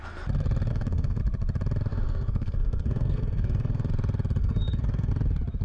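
Off-road motorcycle engine running steadily under load as the bike is ridden over rough ground.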